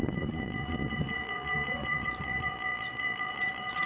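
Level-crossing warning bells ringing continuously with rapid, evenly repeated strokes, signalling that the barriers are closing for an approaching train.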